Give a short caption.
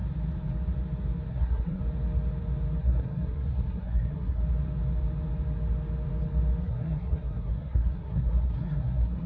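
Steady low rumble of an Embraer E175 airliner cabin on the ground, with a couple of steady hums over it.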